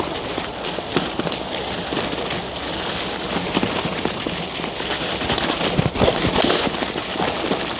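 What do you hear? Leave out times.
Mountain bike rolling along a forest trail covered in dry leaves: faint crackling and crunching of leaves and twigs under the tyres.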